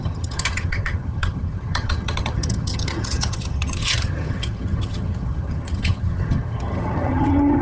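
Clear application tape being peeled slowly off vinyl decal lettering on a motorcycle wheel rim, giving a string of small, irregular crackles and clicks.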